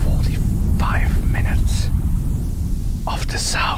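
A person whispering in two short breathy phrases, a second or so in and again near the end, over a steady low rumble.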